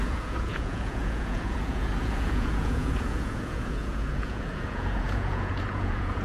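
Steady low outdoor rumble with no distinct events, a little louder around the middle.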